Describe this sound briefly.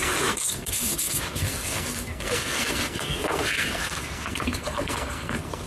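Hands scrubbing a whole fish with salt in water in a large stainless steel bowl: water sloshing and splashing.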